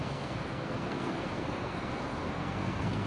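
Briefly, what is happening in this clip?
City street traffic: motor vehicle engines running and passing, a steady rumble.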